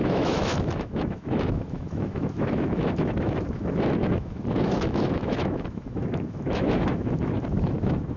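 Wind buffeting the microphone in gusts, a loud rumbling rush that rises and falls every second or so.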